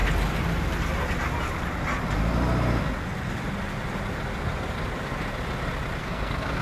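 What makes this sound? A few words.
truck engine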